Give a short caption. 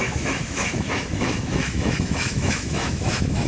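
Peppercorn A1 class three-cylinder Pacific steam locomotive No. 60163 Tornado passing close, its exhaust giving a rapid, even chuffing over a steady hiss of steam.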